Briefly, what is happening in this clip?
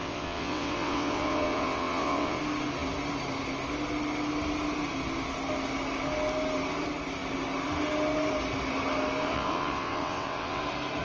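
Hydraulic pump of an RC Liebherr R934 model excavator whining steadily as the machine digs and swings, its tones shifting in steps.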